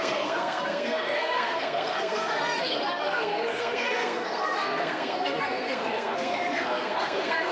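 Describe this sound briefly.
Many people talking at once: steady, overlapping chatter of a gathered crowd in a large room.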